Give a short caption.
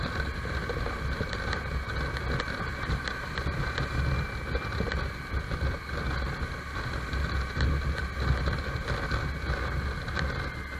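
Motorcycle engine running under way, recorded by an onboard camera, with low wind rumble on the microphone.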